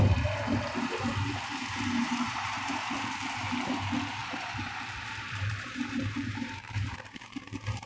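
Thin wrapper batter sizzling on a hot oiled tawa as it cooks: a steady hiss that dies down about three-quarters of the way through, leaving scattered crackles as the wrapper sets.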